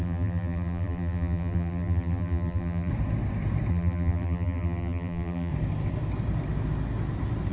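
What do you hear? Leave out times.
Marine diesel engines running with a steady low drone as a large cargo ship is moved along the quay by tug.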